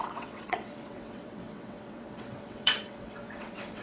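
Green juice pouring from a glass measuring cup into a glass mason jar, the stream trailing off within the first second. A sharp clink of glass about three seconds in.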